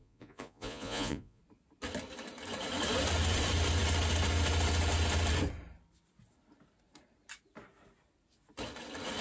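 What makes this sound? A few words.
sewing machine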